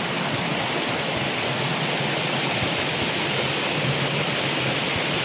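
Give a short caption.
Steady rushing of a small waterfall pouring over rock into a pool, an even hiss of falling water.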